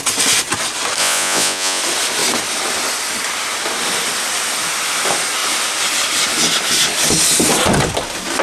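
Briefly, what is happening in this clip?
Cardboard and styrofoam packing rubbing and scraping as foam shipping pieces and a foam block are pulled out of a cardboard box.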